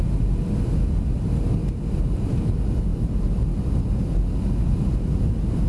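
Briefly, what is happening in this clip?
Cabin noise of a Boeing 737-700 in flight on approach with flaps extended: a loud, steady rush of airflow under the drone of its CFM56 turbofan engines.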